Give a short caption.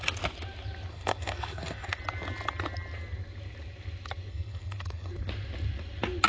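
Metal spoon scraping and clinking against an enamel pot and an aluminium pan as butter is scooped out and stirred while it melts, with a few sharp clinks over a steady low rumble.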